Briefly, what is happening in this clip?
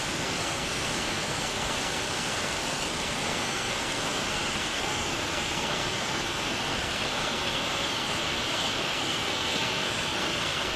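Rushing water.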